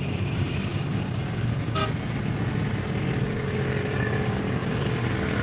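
A motor vehicle's engine running steadily, with one short click about one and a half seconds in.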